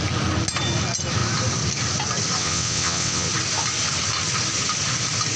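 Chicken karahi sizzling and frying in a steel karahi (wok) over a gas flame while it is stirred with a metal spatula: a loud, steady sizzle, with a couple of sharp clicks about a second in.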